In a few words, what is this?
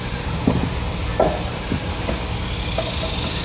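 snap ring pliers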